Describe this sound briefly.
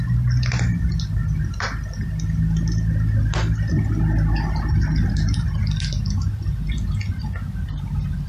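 Domestic tabby cat chewing dry kibble: scattered small crunches and about five sharper clicks, over a low steady rumble.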